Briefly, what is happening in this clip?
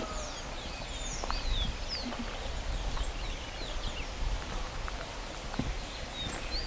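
Several birds chirping in short, quick notes that fall in pitch, scattered throughout.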